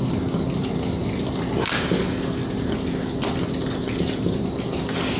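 Two sharp clicks, about one and a half and three seconds in, with a few fainter taps, as a mud crab is handled for cleaning. A steady low hum runs underneath.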